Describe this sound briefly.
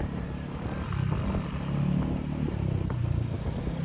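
Motorcycle running at road speed with engine and wind noise as it slows down.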